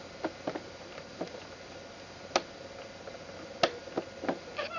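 Scattered sharp clicks and taps from a handheld home camcorder being moved about close against bedding, the loudest two about two and a half and four seconds in. A brief small vocal sound follows just before the end.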